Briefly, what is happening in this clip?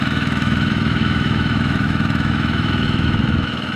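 Single-cylinder diesel engine of a two-wheel walking tractor running steadily under load as it drags a loaded trailer through deep mud, with a fast regular pulse and a few brief dips in level.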